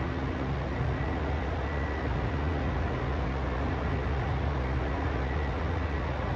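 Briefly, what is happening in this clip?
JR Hokkaido H100 'DECMO' diesel-electric railcar idling at the platform: its diesel generator engine runs with a steady low hum under a thin, constant high-pitched whine.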